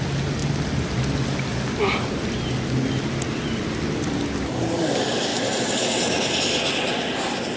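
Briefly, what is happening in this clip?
Scattered sharp clicks and small rattles of hands handling fishing tackle: an open plastic tackle box and hooks being rigged.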